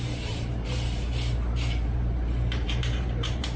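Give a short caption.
Small plastic clicks and scrapes as a screwdriver works the plastic mesh clips and hooks on a Snoo bassinet's frame.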